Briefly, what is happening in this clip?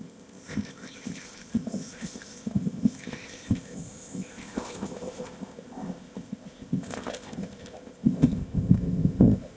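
Small waves lapping and slapping against the hull of a fibreglass bass boat.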